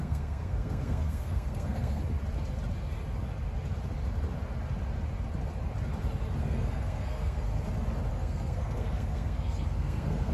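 Steady low drone of a Scania K310IB coach cruising on the highway, heard from inside the passenger cabin: engine and road noise together, with no change in pace.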